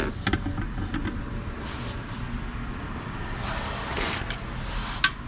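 A steady low rumble, with a few light metallic clicks and taps from hand tools on the motorcycle's rear wheel bolts, a couple of them near the end.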